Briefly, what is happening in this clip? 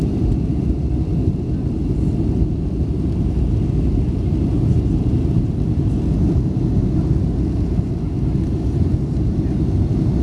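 Jet airliner cabin in the climb after takeoff: a steady low rumble of the engines and rushing air, with a faint steady high tone above it.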